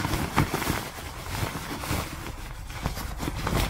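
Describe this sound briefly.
Bedding rustling and swishing in irregular bursts as a duvet cover is handled, pulled and spread out over a bed.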